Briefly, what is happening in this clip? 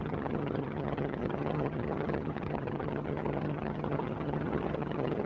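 Ventisol Turbo 6 50 cm, 135 W six-blade fan running steadily at maximum speed: an even rush of blade and air noise.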